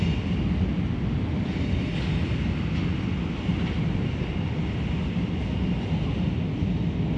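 Steady outdoor background noise: a low rumble with a fainter hiss above it and no distinct events, typical of wind on the microphone mixed with distant traffic.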